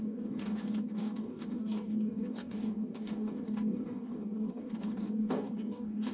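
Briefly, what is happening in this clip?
Paper being rolled and folded by hand into a piping cone.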